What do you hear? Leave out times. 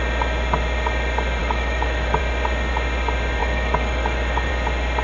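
Seagate ST-251-1 MFM hard drive under a benchmark.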